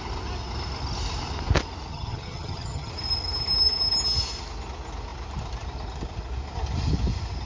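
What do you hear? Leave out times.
Loaded Hyundai dump truck's diesel engine rumbling steadily as the truck drives slowly past.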